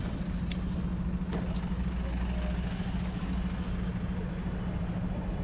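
Airport apron shuttle bus engine idling: a loud, steady low hum with a constant drone.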